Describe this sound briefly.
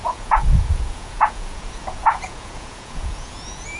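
Short, clipped animal calls outdoors.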